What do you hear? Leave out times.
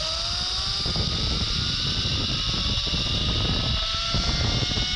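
Zipline trolley's pulley wheels running along the steel cable at speed, a whine of several tones rising steadily in pitch as the rider gathers speed, over heavy wind rumble on the camera microphone.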